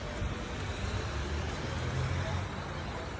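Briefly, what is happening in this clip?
Steady low rumble of urban background noise.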